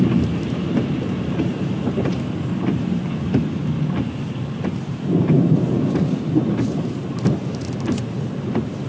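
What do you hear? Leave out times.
Rain pattering on a car's roof and windshield, heard from inside the car.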